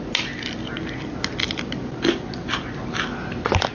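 Crisp air-fried tortilla chips snapping and crunching as they are picked up and bitten: scattered sharp crackles, with the loudest crunches near the end.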